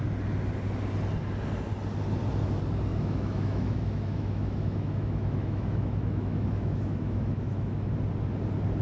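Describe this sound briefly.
Hydraulic excavators' diesel engines running with a steady low drone.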